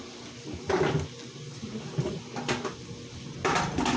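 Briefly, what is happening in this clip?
A dull kitchen knife sawing through the crisp breadcrumb crust of fried chicken cordon bleu rolls and scraping on a cutting board, in about four separate bouts of rasping strokes. The knife is dull, so the slicing drags on.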